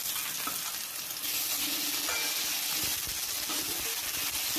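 Oil sizzling in a wok over high heat jumps louder about one and a half seconds in as raw chicken pieces go in with the garlic, ginger and mushrooms. A spatula then scrapes and stirs them around the pan.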